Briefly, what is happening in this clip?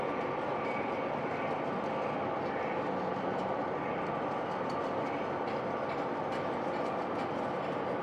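A CNC horizontal boring mill with a 110 mm spindle running: loud, steady mechanical noise with a high-pitched whine.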